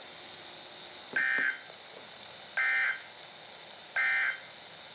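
Three short, identical warbling data bursts of the Emergency Alert System end-of-message code, evenly spaced about a second apart, from a RadioShack NOAA Weather Radio receiver's speaker over a faint steady hiss. They mark the close of the Special Marine Warning broadcast.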